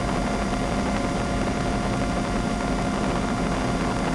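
Steady helicopter cabin noise in flight: a constant drone with a thin, unchanging whine over it.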